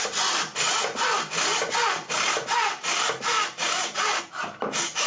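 Hacksaw cutting through a 10 mm carbon fibre tube in a plastic mitre box, with even back-and-forth strokes at about three a second. There is a sharp click about four and a half seconds in, and the strokes stop just before the end.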